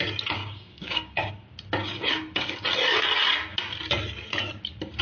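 Metal ladle stirring thick chickpea gravy in an open pressure cooker pot: irregular clinks of the ladle against the pot's sides, about two a second, over a wet swishing and scraping.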